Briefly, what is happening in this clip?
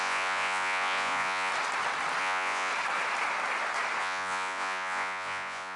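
Audience applauding: the clapping starts at once, holds steady.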